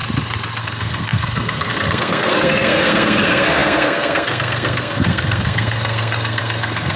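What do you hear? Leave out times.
Mahindra Bolero's diesel engine running with a light clatter as the SUV creeps along at low speed.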